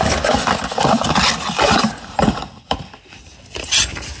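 Hands handling a paper name card and packaging: a quick run of light clicks, taps and rustles that thins out after about two seconds to a few separate clicks.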